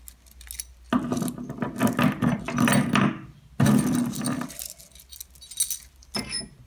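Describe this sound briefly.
Steel chain links clinking and jangling as the chain and its hook are handled in the hands and laid out on a wooden bench.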